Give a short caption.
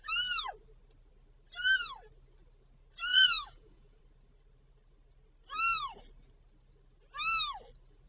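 Newborn kitten mewing.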